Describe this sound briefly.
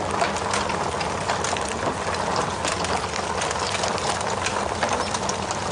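Steady rain hiss with a crackling fire, irregular sharp pops standing out here and there.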